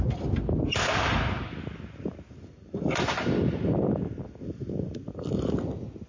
Soundscapes > Urban
Berlin church bells
Church/ cathedral bells ringing in the city centre of Berlin, Germany
bells, brass, berlin, church, germany, morning